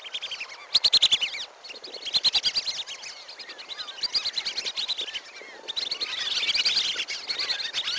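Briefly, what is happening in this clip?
A flock of wandering whistling ducks calling: dense, overlapping high whistles and twitters with no pauses, rising and falling in loudness. This is a recording used as a lure call.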